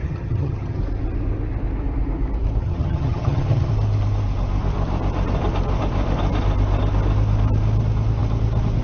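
Kaiser Jeep military truck's Tornado 230 overhead-cam straight-six running steadily as the truck rolls slowly, with a smooth, even hum after a new timing chain and gears; the engine is heard louder and clearer from about two and a half seconds in.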